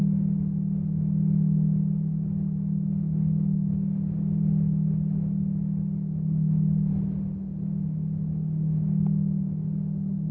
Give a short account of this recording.
On the top of the mountain, the wind is howling in the old installation of the ski station of Chacaltaya, Bolivia. The station was the highest in the world, and stops a few years ago, because of the smelting of the ice (du to global warming). The teleski cable and tube is still there and the wind sing in it! Sound recorded by a MS setup Schoeps CCM41+CCM8 with a Cinela Zephyx Windscreen, Sound Devices 788T recorder with CL8, MS is encoded in STEREO Left-Right, recorded in february 2014 on the top of Chacaltaya Mountain, above La Paz, Bolivia.